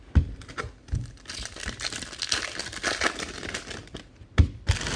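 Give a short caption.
Foil trading-card pack wrappers crinkling and tearing as packs are ripped open by hand, with three sharp taps along the way.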